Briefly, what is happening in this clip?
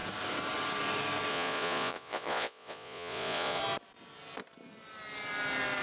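Engines of several radio-controlled model warplanes droning overhead, their pitch sliding as they pass.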